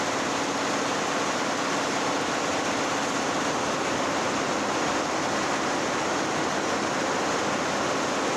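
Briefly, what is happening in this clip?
A long row of multi-head industrial embroidery machines running: a loud, steady mechanical din.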